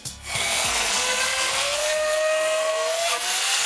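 Router in a shop-built slot mortising machine cutting mortises in hardwood, starting about half a second in with a steady high whine that rises slightly in pitch and eases back near the end.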